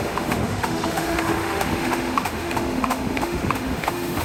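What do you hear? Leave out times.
A carriage horse's hooves clip-clopping on the street in a steady, even rhythm as it pulls a horse-drawn carriage (calèche).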